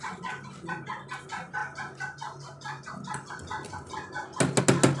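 A faint, rapid series of short calls, about five a second. Near the end comes a brief burst of sharp metallic clatters from a steel ladle stirring in a pot of boiling spinach.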